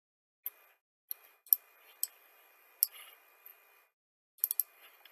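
Computer mouse clicks: about seven short, sharp clicks at irregular intervals, over a faint hiss of room noise that drops out briefly before the last two.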